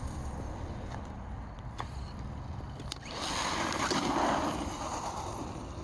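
Redcat Volcano electric RC monster truck on a 4S battery driving over rough asphalt. Its tyre and drivetrain noise swells about halfway through and then fades, with a few sharp clicks along the way.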